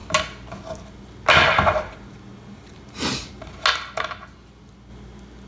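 Hands handling a silicone watch strap, a watch and its plastic packaging: a loud knock with rustling about a second in, a short rustle, then a sharp click, before it goes quiet.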